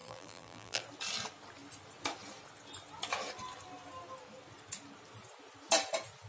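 Metal spoon stirring thick chicken curry in an aluminium pot, scraping and clinking against the pot's sides and bottom in a run of separate strokes. The loudest clink comes about five and a half seconds in.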